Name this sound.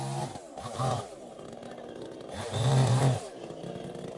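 chainsaw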